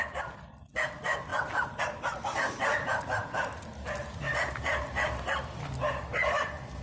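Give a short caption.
A pack of dogs barking over and over, several barks overlapping.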